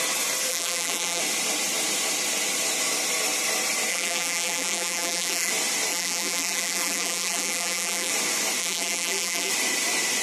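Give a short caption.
Sawmill band saw running and ripping a long plank into thin boards.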